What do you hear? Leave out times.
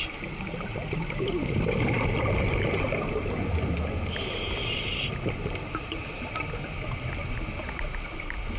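Scuba diver's regulator breathing heard underwater.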